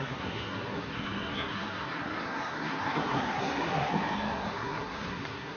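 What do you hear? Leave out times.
Street traffic noise.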